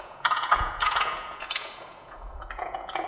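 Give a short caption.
Glass marbles rolling down wooden marble-run tracks and a wooden spiral, clicking and rattling against the wood and each other.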